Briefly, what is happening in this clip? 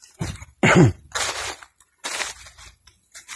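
Crunching and rustling of dry leaves and plant litter in a handful of irregular bursts.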